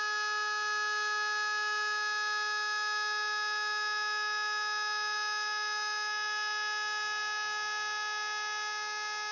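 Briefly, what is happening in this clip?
Federal Signal Model 2 dual-tone siren holding its steady Alert tone at full speed: a loud, unwavering chord. It is pitched lower than is normal for this model.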